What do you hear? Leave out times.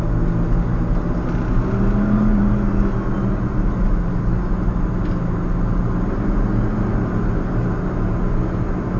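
JCB Fastrac 4220 tractor's engine running steadily while it pushes a snow plough, heard from inside the cab. Its pitch rises a couple of times and briefly sags as engine speed changes.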